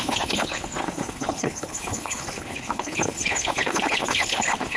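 Hand-tool clicking and tapping, ratchet-like and irregular, as the grille bolts are tightened under the hood, with birds chirping.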